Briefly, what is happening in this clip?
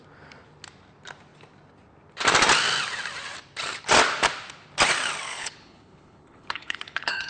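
Cordless impact driver hammering in about ten short bursts as it runs bolts out of engine brackets, with light clicks and clatter of parts in between.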